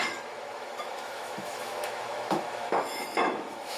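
Wooden pizza peel knocking on the counter and against a ceramic plate as a pizza is slid off the peel onto the plate. Sharp knocks and clatter: two just after the start, then three in quick succession about two and a half to three and a half seconds in.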